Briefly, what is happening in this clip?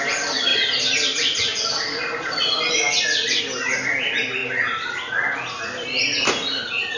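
White-rumped shamas singing in a dense, unbroken run of overlapping high whistles and rapid chattering phrases.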